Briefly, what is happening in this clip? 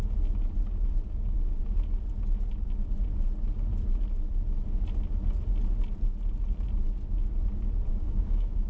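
Chevrolet V8 car cruising steadily on a gravel road: a constant low rumble of engine and tyres, with faint crackles of gravel now and then.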